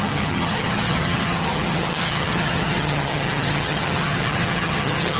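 Steady low mechanical rumble with a faint, constant high-pitched whine and a few soft clicks.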